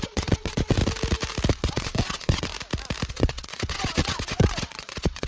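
Consumer ground firework going off: rapid, dense crackling pops and bangs. A steady whistle sounds over the pops for about the first second and a half, with short whistling glides later on.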